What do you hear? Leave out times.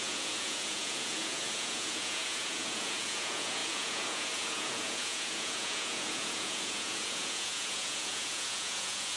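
High-pressure water jetter spraying from a lance into a metal channel drain, a steady hiss of water blasting grease and grime off the channel floor.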